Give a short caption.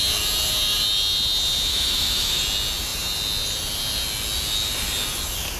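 The tiny electric motor and propeller of a small RC plane, from a Hobbyzone Champ, whining high-pitched in flight.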